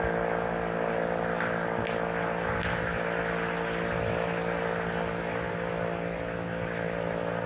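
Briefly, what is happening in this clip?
Steady motor-like drone, a hum of several fixed tones that holds unchanged throughout, over a hiss of surf.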